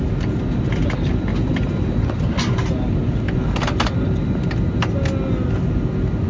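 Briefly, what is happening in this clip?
Steady low rumble of an airliner's jet engines and airframe heard from inside the cabin as it taxis, with scattered light clicks and knocks.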